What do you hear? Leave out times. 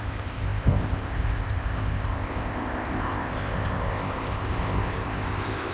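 City street traffic.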